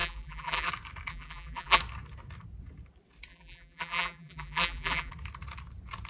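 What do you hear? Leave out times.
Plastic Rubik's cube being turned by hand: quick runs of clicking and clattering as the layers snap round, broken by short pauses.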